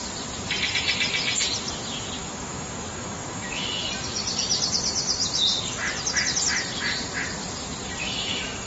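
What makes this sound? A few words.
songbird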